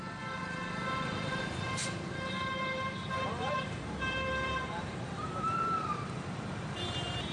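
Busy street traffic of scooters, motorcycles and cars, with vehicle horns honking: one horn is held steady for several seconds, and a shorter, higher horn sounds near the end.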